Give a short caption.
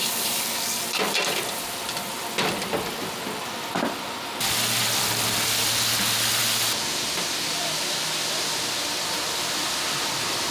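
Deep-frying: hot oil sizzling steadily as coated crabs fry in a wok.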